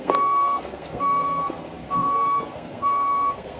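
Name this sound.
backup alarm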